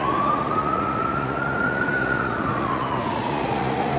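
A distant siren's slow wail, rising for about two seconds and then falling away, over steady background noise.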